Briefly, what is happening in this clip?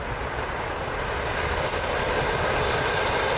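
ET2M DC electric multiple unit approaching on the track.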